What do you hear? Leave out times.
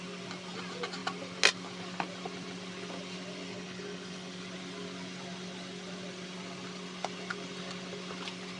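A steady low hum of a small motor or appliance, with scattered light taps and clicks as a cardboard box and craft tools are handled.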